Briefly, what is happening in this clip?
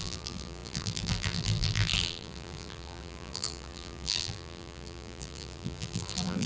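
Computer keyboard being typed on.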